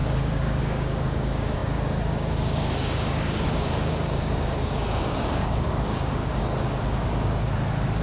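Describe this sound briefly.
Road traffic: cars passing on the street beside the walkway, a steady, unbroken rumble that swells a few times as vehicles go by.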